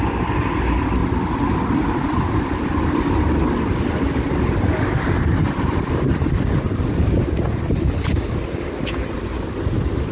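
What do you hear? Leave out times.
Road traffic on a city street: a steady low rumble.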